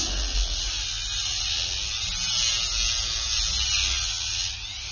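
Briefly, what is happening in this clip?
Bench grinder motor running with its wire-brush wheel scrubbing rust off a small steel screw held in pliers.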